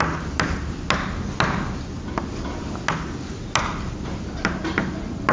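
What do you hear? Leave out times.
Chalk drawing on a blackboard: irregular sharp taps and short scraping strokes as lines are drawn.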